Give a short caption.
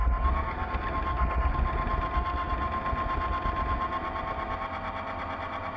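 Drive machinery of a radio-controlled model Voith Schneider tug running, heard from the deck.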